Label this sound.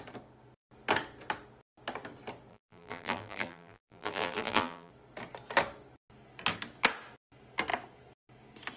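plastic containers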